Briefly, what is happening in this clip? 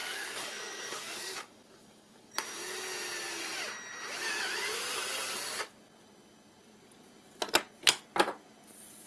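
Handheld power drill running in three long bursts, its bit clearing out the holes of a black 3D-printed plastic part, the motor's pitch wavering as the bit bites.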